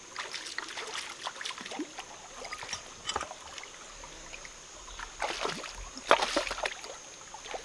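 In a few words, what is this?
water splashing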